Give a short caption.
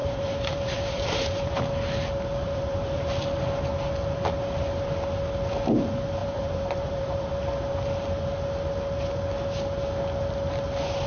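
Hands smoothing and rustling the cloth-backed vinyl roof cover against a car roof in short brushing strokes.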